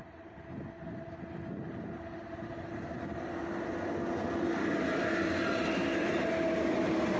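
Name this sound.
freight train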